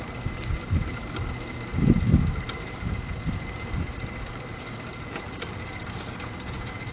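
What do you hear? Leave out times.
Viper TC3 slide-gate opener's electric motor running, driving a chain that slides a metal gate along its track.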